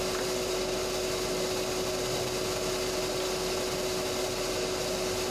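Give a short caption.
6-gallon Shop-Vac wet/dry vacuum running steadily: a rush of air with a steady whine.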